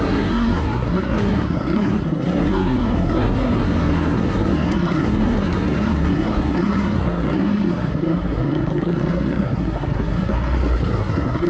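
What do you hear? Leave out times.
Dirt bike engine running continuously as the bike is ridden, its pitch rising and falling with the throttle, with scattered clattering knocks from the bike.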